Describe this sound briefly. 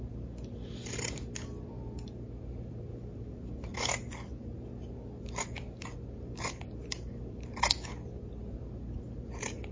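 Scissors snipping through the fingers of a slime-filled rubber glove: about a dozen short, sharp snips at irregular intervals, some wetter as the blades pass through the slime.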